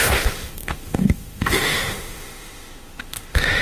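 A person breathing softly close to the microphone: three quiet breaths, with a few faint clicks between the first two, in a small quiet room.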